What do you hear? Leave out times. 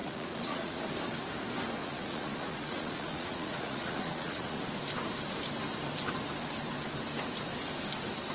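Heidelberg Speedmaster SM102 eight-unit perfecting sheetfed offset press with coater, running: a steady, dense mechanical rattle with fine clicking.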